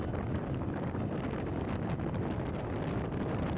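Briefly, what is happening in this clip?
Steady, loud wind rushing over the microphone of a camera on a motorcycle riding at road speed, with the bike's running noise underneath.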